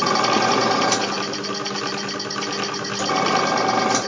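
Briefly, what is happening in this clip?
Dereham Bowman M135 model steam engine running slowly and smoothly on compressed air.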